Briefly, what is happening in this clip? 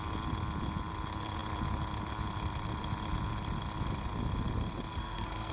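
Raptor 50 Titan RC helicopter's two-stroke nitro glow engine running at a steady low pitch.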